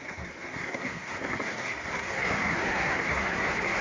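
Water splashing and pouring as a sunken motorcycle is hauled up out of a lake, water cascading off it; the rush grows louder about halfway through.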